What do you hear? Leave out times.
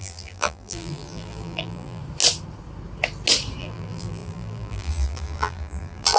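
Scattered clicks and knocks of hands-on cooking work, with occasional bird chirps.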